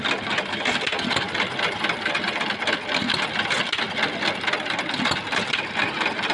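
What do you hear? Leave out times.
United hit-and-miss engine running.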